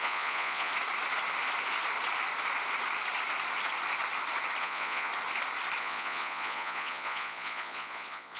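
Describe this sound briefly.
A large audience applauding in a lecture hall.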